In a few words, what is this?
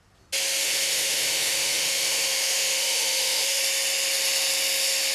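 angle grinder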